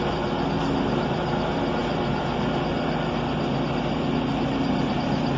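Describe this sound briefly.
Road-work vehicle's engine running steadily, a low even hum.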